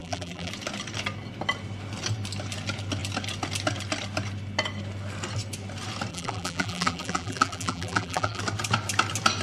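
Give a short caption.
Wire balloon whisk beating thick cake batter in a glass bowl by hand, the wires clicking and scraping rapidly against the glass as the flour is worked into the wet mix. The whisking runs on steadily.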